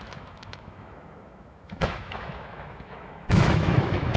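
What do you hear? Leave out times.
Display fireworks: a few scattered pops and crackles.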